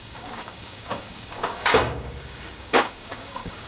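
A few separate knocks and clunks of objects being handled at a steel workbench, three in all, the middle one the loudest with a dull low thud.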